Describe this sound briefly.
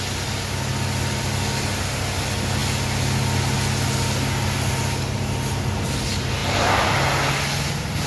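Hot-water carpet extraction wand working over carpet: a steady machine drone and suction hiss from the extractor.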